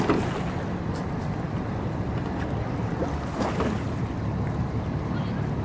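Sculling boat being rowed: the oar blades catch and splash, with a knock from the oars in their gates, three times at about three-second intervals, over a steady low hum of water and wind.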